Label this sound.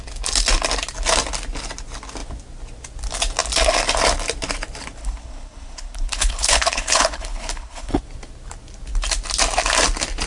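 card pack wrapper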